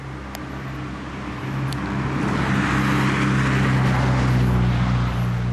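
A car passing by on a road: engine hum and tyre noise swell, loudest about three and a half seconds in, then fade away.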